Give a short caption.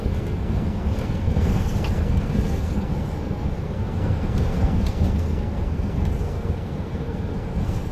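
Inside a Scania Citywide low-floor city bus on the move: a steady low engine drone with road rumble, and a faint whine that slowly rises and falls in pitch.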